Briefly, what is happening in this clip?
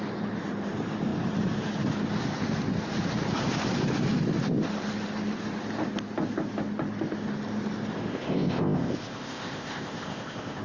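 A boat engine running steadily under water rushing past the hull and wind buffeting the microphone.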